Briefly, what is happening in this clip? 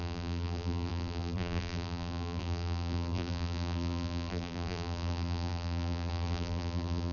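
Diesel engine idle sound from an RC construction model's sound unit, steady.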